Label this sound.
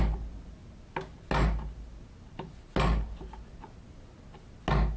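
hammer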